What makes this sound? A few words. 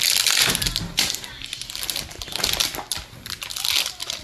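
card wrapper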